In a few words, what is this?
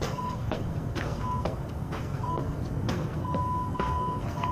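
jump rope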